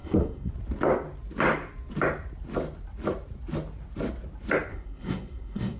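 A large kitchen knife chopping freshly picked cabbage on a wooden tabletop, in a steady rhythm of about two knocks a second.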